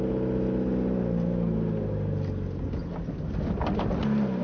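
Van engine running while the vehicle slows, its note falling steadily. About four seconds in there is a short clatter of clicks, and the engine then settles to a lower, quieter idle as it pulls up.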